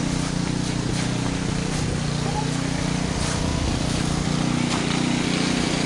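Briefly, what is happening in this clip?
Small engine running steadily at a constant speed, a low hum with even overtones that does not change pitch.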